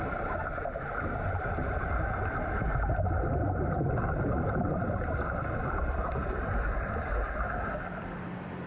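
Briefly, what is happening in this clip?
Underwater sound in a pool.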